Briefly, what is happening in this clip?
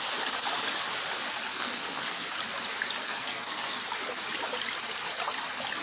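Shallow mountain stream running over rocks and pebbles: a steady rushing and trickling of water.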